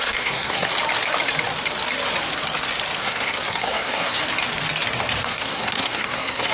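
LEGO Great Ball Contraption modules running: motors and plastic gears whirring, with a steady rapid clatter of small plastic balls rolling and dropping through the track.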